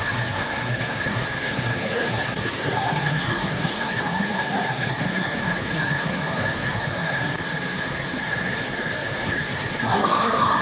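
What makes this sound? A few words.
machinery hum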